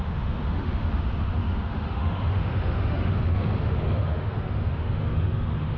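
Steady engine noise of an airliner: a low rumble with a hiss above it that holds level throughout, with no clear whine.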